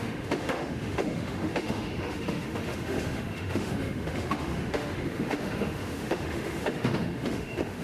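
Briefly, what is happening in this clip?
Loaded grain hopper wagons rolling past on the rails: a steady rumble with the repeated clicking of wheels over rail joints.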